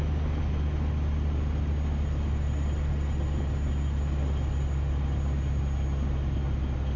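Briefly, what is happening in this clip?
Semi truck's diesel engine and road noise, a steady low drone while driving.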